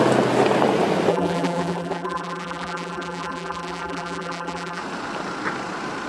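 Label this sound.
SUV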